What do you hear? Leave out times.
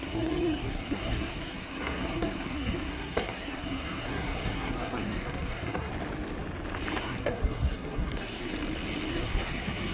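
Mountain bike rolling along a dirt singletrack trail: steady tyre and wind noise with frequent knocks and rattles as the bike goes over bumps.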